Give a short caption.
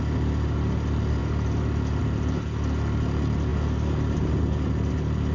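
New Mercury 2.5 hp outboard motor, on its break-in run, running steadily and pushing a small duck boat along.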